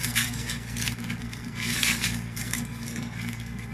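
Chocolate bar wrapper crinkling and rustling in short, irregular crackles as it is peeled open by hand, over a steady low hum.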